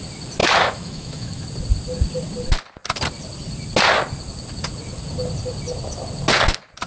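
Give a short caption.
Bergara BMR .22 LR bolt-action rifle firing single shots from a bench rest.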